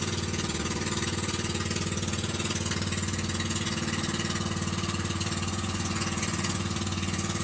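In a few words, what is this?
boat engine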